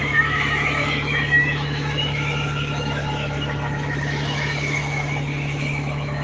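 Fishing boat's inboard engine running in a steady, even drone at low speed, labouring under the load of towing a disabled boat, with water rushing along the hull.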